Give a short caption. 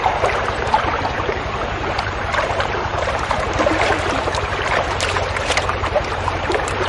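Water sloshing and splashing as a wooden gold pan is swirled and tipped in shallow muddy water, washing sediment out over the rim.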